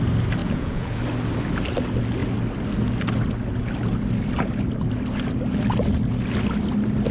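Wind buffeting the microphone and choppy lake water slapping and splashing against the bow of a kayak under way, with many small splashes throughout. A steady low hum runs underneath.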